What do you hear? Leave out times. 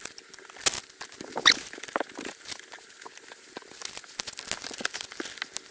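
Hands fitting a carbon fiber door-pillar trim: scattered taps and clicks and crinkling of the adhesive tape's red backing liner as the trim is pressed on and smoothed with a plastic squeegee.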